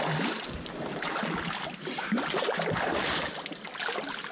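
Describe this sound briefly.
Irregular splashing of water with scattered clicks and knocks, typical of a hooked fish being played close in.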